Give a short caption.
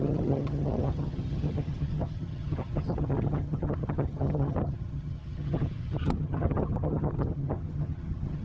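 Strong wind buffeting the microphone in uneven gusts, over the wash of surf breaking on the shore.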